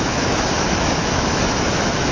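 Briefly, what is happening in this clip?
Water pouring over a low river dam in a wide curtain, a steady, unbroken rushing.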